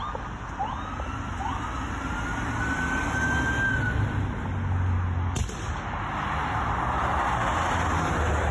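A siren sounding in a few short rising whoops and then one long, slowly rising wail, over the low rumble of highway traffic. About five and a half seconds in comes a single sharp pop, the loudest sound, and then the noise of a vehicle passing close swells up.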